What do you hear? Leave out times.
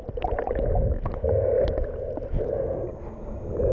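Water sloshing and gurgling around a GoPro camera at the waterline, in irregular muffled surges as the camera dips in and out of the water.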